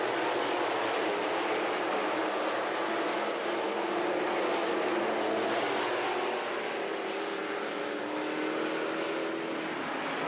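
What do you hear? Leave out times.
A pack of IMCA SportMod dirt-track race cars running at speed on the oval, their V8 engines blending into a continuous wavering drone.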